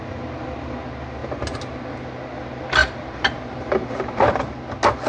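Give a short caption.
Small ball-peen hammer tapping a plug into the choke-shaft bore of a Marvel Schebler carburetor body.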